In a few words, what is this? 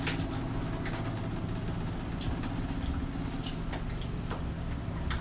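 cutlery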